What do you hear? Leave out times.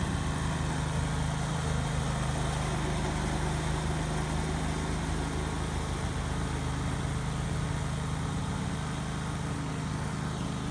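A 2003 Great Dane 52-inch stand-on mower's engine running steadily under load as the deck cuts through tall grass.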